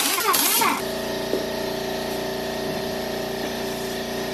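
An air impact wrench on a wheel lug nut gives a short, loud burst of air-tool noise. About a second in, this gives way to a steady mechanical drone with a level hum, which suggests the tool is struggling against a lug nut that is torqued down tight.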